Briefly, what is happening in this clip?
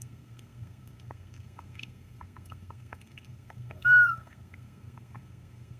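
African grey parrot eating an orange half: soft, scattered clicks and wet smacks of its beak working the peel and pulp.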